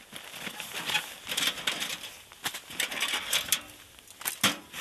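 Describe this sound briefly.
Handling noise from unpacking a metal tent stove from its soft case: fabric rustling with frequent light clicks and metal clinks, coming in irregular clusters.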